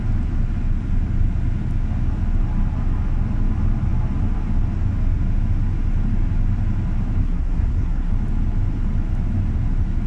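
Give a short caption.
Helicopter running at idle on a ship's deck helipad, rotor turning: a steady low rumble with a faint steady whine above it.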